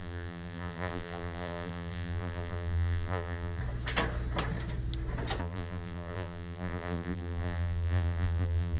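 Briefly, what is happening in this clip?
Fishing boat's engine running with a steady low hum, under wind and water noise, scattered small clicks and knocks, and a brief rush of noise late on.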